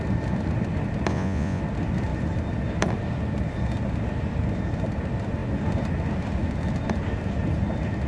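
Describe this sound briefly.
Steady rumble of a TGV high-speed train running at speed, heard inside the passenger car, with a faint steady whine.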